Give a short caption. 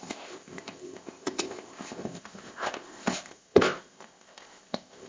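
Clear rigid plastic clamshell packaging being handled: irregular crinkles, scrapes and taps in short bursts.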